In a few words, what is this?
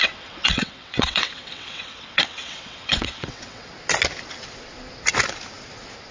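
hoe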